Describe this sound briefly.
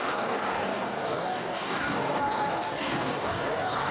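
Table tennis rallies: the ball clicking off bats and table again and again, over the chatter of many voices echoing in a large hall.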